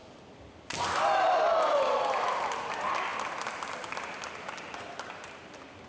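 A sharp crack of a bamboo shinai strike about half a second in, met at once by loud shouts and a burst of cheering and clapping that fades away over the next few seconds.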